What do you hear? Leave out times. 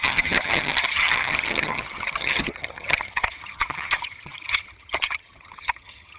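Seawater sloshing and splashing right at the lens.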